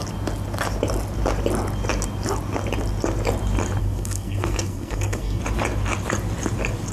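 Close-miked chewing of a mouthful of sushi roll: a steady run of small wet clicks and smacks from the mouth.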